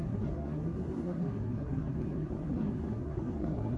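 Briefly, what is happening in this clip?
Steady low roar of airliner cabin noise, the jet engines and airflow heard from inside the passenger cabin.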